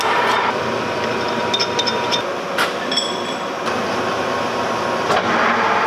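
Metal lathe running with a steady whir while silicon bronze bolts are turned and filed, with scattered small clicks and one sharp metallic clink that rings briefly about two and a half seconds in.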